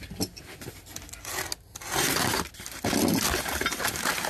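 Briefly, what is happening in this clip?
A cardboard shipping box being opened by hand: packing tape slit with a box cutter and torn, with the flaps pulled apart in irregular scraping, crackling rustles.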